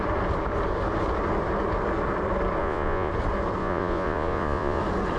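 Steady rushing wind and riding noise from a Dirwin Pioneer fat-tire electric bike moving at about 23 mph.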